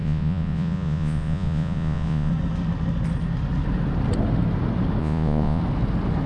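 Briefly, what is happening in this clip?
Boat motor running steadily with the boat under way: a constant low drone under a rush of wind and water noise.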